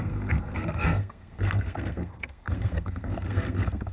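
Wind buffeting the microphone on the deck of a 1.8 m HobbyKing Monsoon RC sailing yacht under way, coming and going in gusts, with water splashing against the hull.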